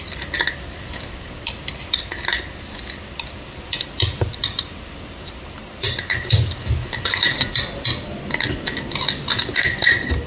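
A spoon clinking and scraping against a glass jar while scooping out sugar, in scattered sharp taps that come thicker in the second half.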